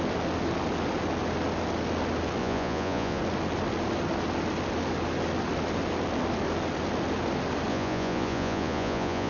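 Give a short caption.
Zenith STOL CH 750 Super Duty light airplane's engine and propeller droning steadily in level flight, with rushing wind noise.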